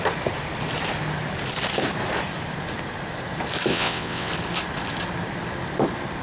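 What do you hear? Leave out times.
Rustling and crinkling of a nylon pop-up cat play tunnel as a kitten scrambles around inside it.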